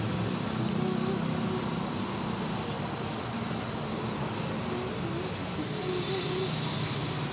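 A motor vehicle engine running steadily at low revs, a continuous low hum, over the general noise of road traffic.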